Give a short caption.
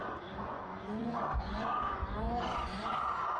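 Snowmobile engine revving up and down over and over.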